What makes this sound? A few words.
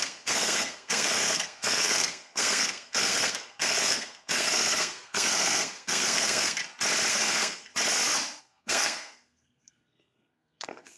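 impact wrench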